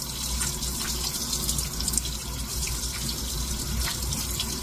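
Kitchen tap running steadily into the sink while hands are washed under it.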